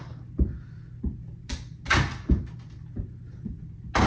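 Small red balls striking a plastic toddler basketball hoop and bouncing on the floor: a string of separate thuds and sharper knocks, about eight in all, the loudest right at the start.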